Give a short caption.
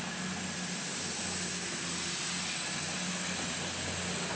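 Class 222 Meridian diesel multiple unit's underfloor Cummins diesel engines running under power as the train draws away along the platform.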